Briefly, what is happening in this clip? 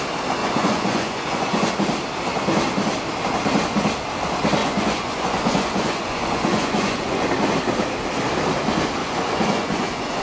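Freight wagons behind an EF210 electric locomotive passing, their wheels clattering over rail joints.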